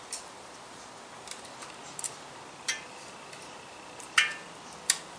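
Light metallic clicks and taps from a caliper and a steel straight edge being handled against the bell housing while the clutch-to-slave clearance is measured: about half a dozen sparse clicks, the last two the loudest, a couple with a brief metallic ring.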